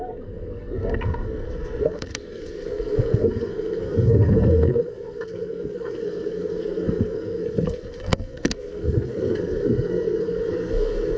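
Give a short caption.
Heard with the microphone underwater in a swimming pool.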